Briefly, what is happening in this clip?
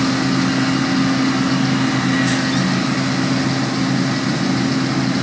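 New Holland self-propelled forage harvester chopping maize, its big engine running steadily under load, with a tractor and trailer running alongside.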